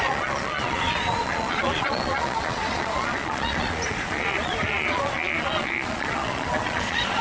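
A large flock of birds calling, with many short calls overlapping in a dense, continuous chorus.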